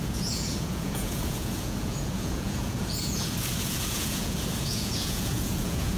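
Steady outdoor background noise under the tree canopy, with a few short, faint high-pitched chirps spread through it and one brief click near the middle.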